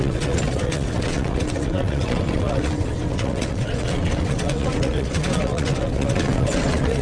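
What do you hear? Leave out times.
Inside a Jelcz 120M city bus on the move: the diesel engine drones steadily under road noise, with constant rattling and clicking from the body and fittings.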